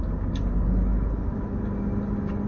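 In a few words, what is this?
background noise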